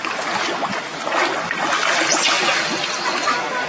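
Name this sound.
water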